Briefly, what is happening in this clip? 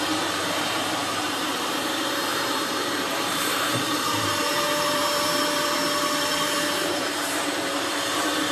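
Vacuum cleaner running steadily with a constant whine, its floor-brush nozzle drawn over a cat's fur on a carpet.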